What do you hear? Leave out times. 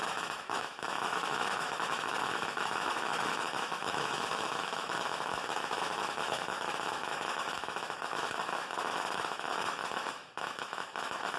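A long strip of firecrackers going off in a continuous, rapid rattle of bangs.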